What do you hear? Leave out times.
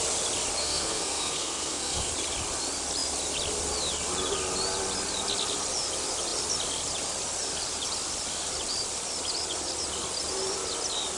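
Many small songbirds chirping and singing over a steady hiss.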